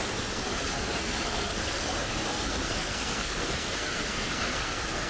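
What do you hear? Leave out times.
A cascade fountain's water pouring down a granite wall and splashing into the channel below: a steady, even rush of falling water.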